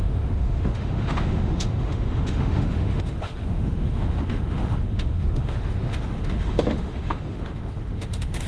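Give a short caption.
Wind buffeting the microphone, a steady low rumble.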